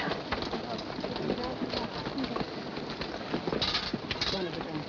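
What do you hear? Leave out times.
Scattered knocks and tack noise of mounted men and horses.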